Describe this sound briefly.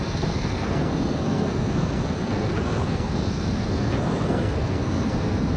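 Racing kart engine running under throttle, heard from the kart's own onboard camera, with wind and road noise mixed in.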